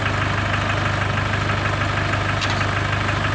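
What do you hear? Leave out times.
Vehicle engine idling steadily, a low, even hum.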